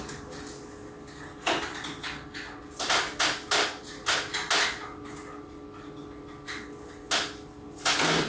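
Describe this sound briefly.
A 28-inch rear wheel being fitted into a mountain bike frame's rear dropouts.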